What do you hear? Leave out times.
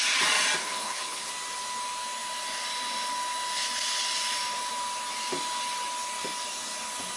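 Greenote GSC50 cordless stick vacuum cleaner running with its crevice tool on the extension tube: a steady motor whine over a rushing hiss of air.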